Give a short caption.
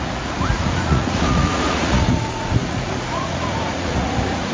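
Ocean surf washing and breaking around sea stacks, a continuous rushing wash, with wind buffeting the microphone. A thin whistle of held notes at changing pitch sits faintly above it.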